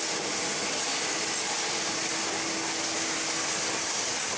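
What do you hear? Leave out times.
Stahl BL 200 hardcover bookbinding line running: a loud, steady mechanical whir and hiss.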